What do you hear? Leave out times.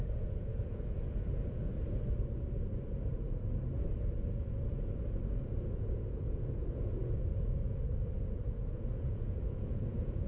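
A car driving.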